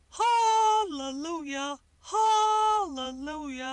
Speech > Solo speech
When something amazing happens to you, whether it be a stroke of luck or an absolutely awesome idea.